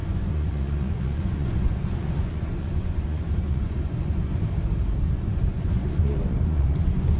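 Steady low rumble of a car's engine and tyres heard from inside the moving car, driving on a slushy highway.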